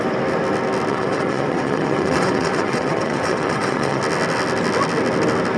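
Steady drone of an Airbus A320-232's IAE V2500 jet engines heard inside the cabin while the aircraft rolls on the ground, a continuous rushing noise with a low hum of steady tones.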